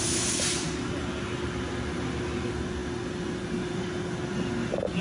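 Haas TM-2 toolroom mill's spindle run at its 4000 RPM maximum: a high hiss over a steady machine hum. The hiss cuts off about half a second in, leaving the steady hum, and a single thump comes near the end.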